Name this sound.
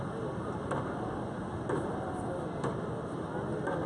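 knocking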